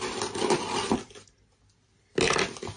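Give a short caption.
Parcel packaging being torn open and crinkled by hand.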